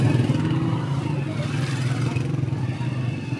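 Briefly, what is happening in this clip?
Small motorcycle engine running at a steady low speed, heard from on the bike as it rides along.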